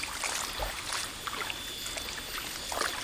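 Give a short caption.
Shallow stream trickling over stones, with irregular steps, scuffs and knocks of someone walking on the rocks and gravel beside it.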